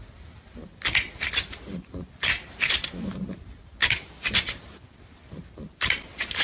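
Plastic crocodile-head grabber toy clacking as its scissor arm is worked and its jaws snap. Sharp clicks come in pairs and threes, about one group every second or so.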